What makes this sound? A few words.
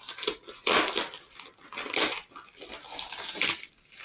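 shipping mailer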